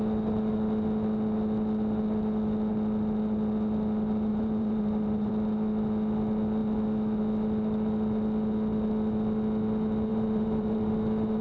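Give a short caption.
Car cruising on a motorway at about 73 mph, heard from on board: a steady humming drone over constant road and tyre noise.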